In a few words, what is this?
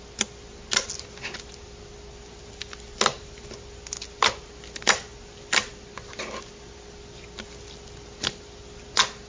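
slime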